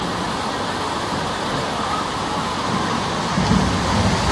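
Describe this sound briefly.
Water running down a shoot-the-chute boat ride's slope as a boat descends.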